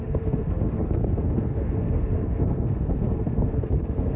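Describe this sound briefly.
Heavy wind buffeting on an action camera's microphone during a ride, with a faint steady hum underneath.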